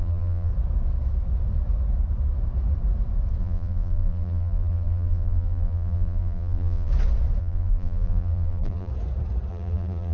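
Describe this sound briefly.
Coach bus driving at highway speed, heard from inside the cabin: a steady low rumble of engine and tyre noise.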